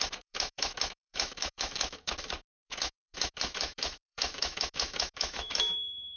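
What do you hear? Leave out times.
Manual typewriter being typed on: quick clusters of sharp key strikes with short pauses between words.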